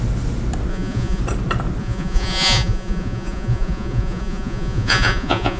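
Small metal mechanical-calculator parts clinking on a desk: a few sharp clicks about four and a half seconds in as a thin metal bar is set down, after a brief rustling scrape about two seconds in. A steady low hum runs underneath.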